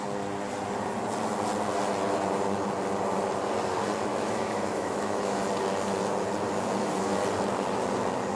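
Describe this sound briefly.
A pack of Rotax Micro Max 125 cc two-stroke kart engines racing past at full throttle, many engines droning at once at slightly different pitches.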